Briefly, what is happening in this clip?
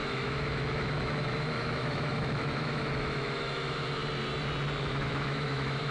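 Motor and propeller of a model aircraft, heard from a camera on board.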